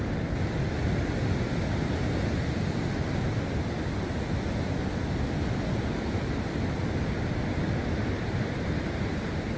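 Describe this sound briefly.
Sea surf washing steadily on a rocky coast, mixed with wind.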